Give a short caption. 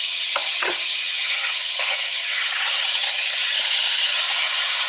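Diced beef and pork hitting a hot sauté pan and frying.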